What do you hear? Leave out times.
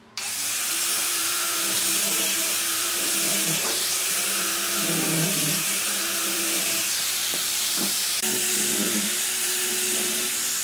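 Small angle grinder with a hook-and-loop sanding disc running steadily as it sands a wooden strip: a constant hiss of abrasive on wood over the motor's wavering hum, swelling and dipping as the disc is pressed and moved.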